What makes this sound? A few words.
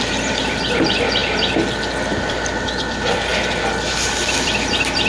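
poured corn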